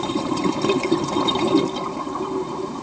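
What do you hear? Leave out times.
A scuba diver's regulator breathing underwater.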